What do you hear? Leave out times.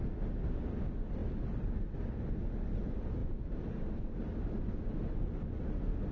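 Car cabin noise while cruising on a highway: a steady, loud, low rumble of engine and tyres on the road.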